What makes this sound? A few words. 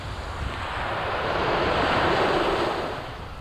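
ocean waves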